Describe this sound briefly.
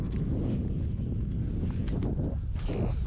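Wind buffeting the microphone, a steady low rumble, with footsteps and scuffing through heather and a few short knocks.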